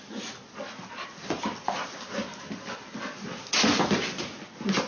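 Two dogs play-wrestling: a string of short, breathy dog sounds and scuffling, with one louder burst about three and a half seconds in.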